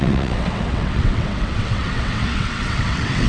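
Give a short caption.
Outdoor street ambience.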